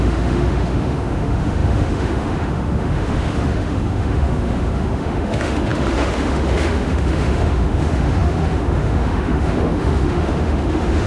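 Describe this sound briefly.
Seaside ambience of water washing and wind.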